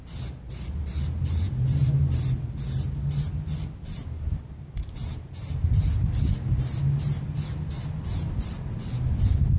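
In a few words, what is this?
spray can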